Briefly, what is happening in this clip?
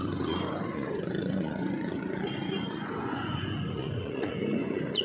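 City street traffic heard from a bicycle.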